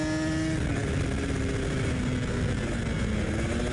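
Kawasaki sport motorcycle engine under way: its pitch drops as it shifts up at the start and again just under a second in, then it runs at fairly steady revs, with wind noise rushing over the microphone.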